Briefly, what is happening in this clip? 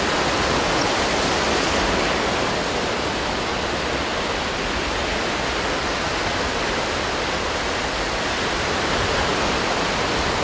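Ocean surf breaking and washing through the shallows as a steady rush.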